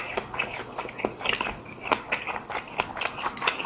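Close-miked chewing of a mouthful of food: a quiet, irregular run of small wet mouth clicks and smacks.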